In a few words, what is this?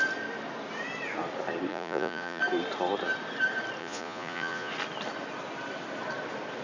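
monkey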